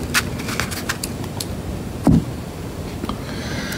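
Baseball cards being handled and set down on a mat: a string of small, quiet clicks and taps, one louder knock about two seconds in, and a faint rustle near the end.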